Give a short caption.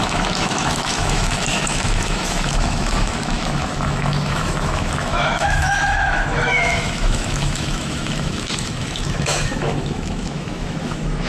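Hot oil sizzling steadily as tapioca-filled spring-roll-wrapper pockets deep-fry in a pan, with a few sharp clicks of metal tongs against the pan.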